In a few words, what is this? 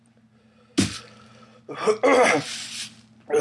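cough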